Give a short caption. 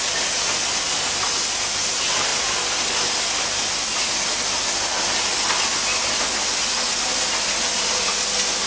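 Automatic syringe assembly machines running: a steady dense rattle of small plastic parts in vibratory bowl feeders and along conveyors, heard as an even hiss full of fine ticks, with a faint machine hum underneath.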